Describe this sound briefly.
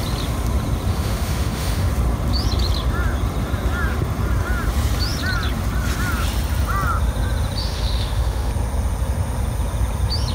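Birds calling over a steady low rumble.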